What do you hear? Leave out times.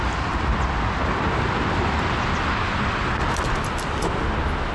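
Steady rushing of water on a small river.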